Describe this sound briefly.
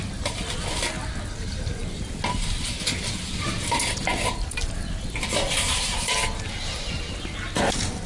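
A spatula scraping and clinking against a metal karahi as fish pieces in curry are stirred and turned, in irregular strokes with a few sharper knocks, over a frying sizzle.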